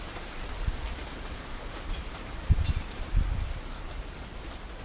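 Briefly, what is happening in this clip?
Storm wind blowing steadily with a hiss.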